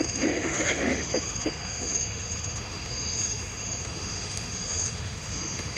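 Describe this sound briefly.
Insects chirping in short, high, repeated pulses over a steady low background hum.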